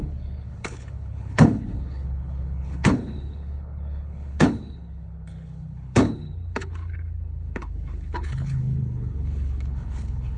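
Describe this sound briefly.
Homemade big hammer with a steel-strapped hardwood head and a steel handle striking a trailer's spring shackle and hanger, to jar a misaligned bolt hole into line on a tandem axle install. It lands a series of heavy blows.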